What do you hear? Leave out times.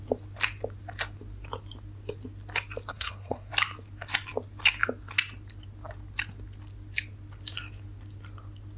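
Close-miked chewing of a mouthful of steamed momo dumplings.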